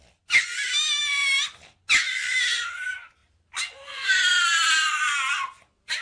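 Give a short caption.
Dogs barking.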